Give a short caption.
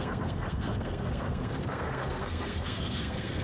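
Electric go-kart running at speed, heard from on board: a steady, loud running noise with a faint motor whine.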